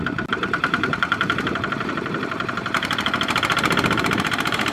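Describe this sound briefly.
Kubota walking tractor's single-cylinder diesel engine running under heavy load, hauling a trailer of rice sacks through deep mud, with a fast even beat of firing pulses.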